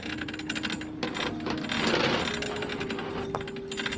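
Galvanised anchor chain rattling and clinking, link on link, as it runs over the bow roller and is pulled out onto the pontoon, loudest about two seconds in.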